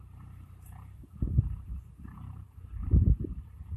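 Swaraj tractor's diesel engine running steadily at a distance as it pulls a cultivator, with wind buffeting the microphone in gusts about one and a half seconds in and again around three seconds in; the gusts are the loudest sound.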